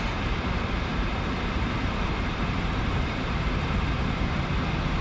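Steady low rumble of vehicle noise heard inside the cabin of a stopped car.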